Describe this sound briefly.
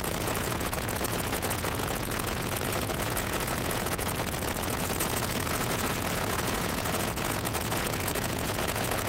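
Helicopter in flight heard from inside the cabin: loud, steady engine and rotor noise with no change in pitch.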